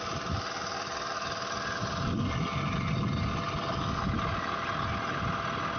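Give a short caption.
A small engine runs steadily with an even hum.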